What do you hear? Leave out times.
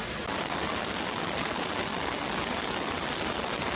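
Heavy torrential rain pouring down in a thunderstorm.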